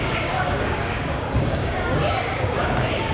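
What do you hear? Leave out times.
Basketball being dribbled on a gym floor, mixed with indistinct voices of players and spectators echoing in a large hall.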